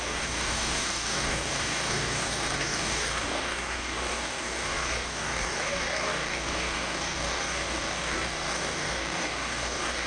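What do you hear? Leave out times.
Case 580E Super E backhoe loader's diesel engine running steadily.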